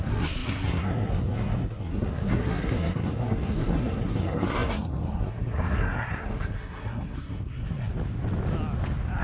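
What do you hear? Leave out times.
Wind buffeting the microphone of a camera carried by a downhill skier: a loud, steady low rumble. Through it come repeated hissing scrapes of the skis on spring snow as he turns.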